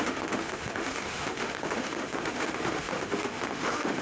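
Rain pattering: a steady hiss of many small, irregular drop ticks.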